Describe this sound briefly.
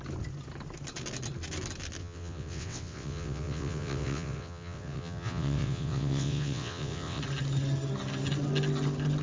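Solar electric tricycle being ridden: a steady low hum from its drive with rattling and clicking from the frame and plastic windshield over rough ground.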